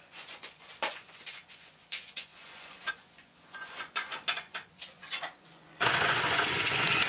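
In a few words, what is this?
power hammer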